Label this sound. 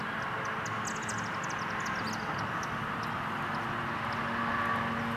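engine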